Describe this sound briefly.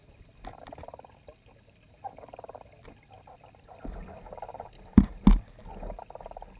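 Muffled, steady underwater noise of a garden pond heard through a GoPro HD Hero2's sealed waterproof housing.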